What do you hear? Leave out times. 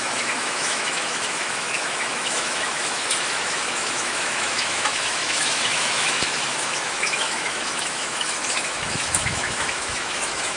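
Steady heavy rain falling, an even dense hiss with scattered sharper drop hits.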